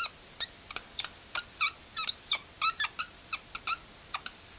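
Dry-erase marker squeaking on a whiteboard in a quick run of short strokes, about three or four a second, some gliding up or down in pitch, as square-wave pulses are drawn.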